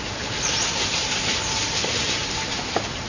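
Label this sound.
animal chirps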